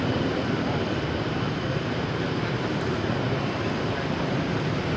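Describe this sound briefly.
Steady background noise, an even hiss and low rumble at a constant level with no distinct sounds standing out.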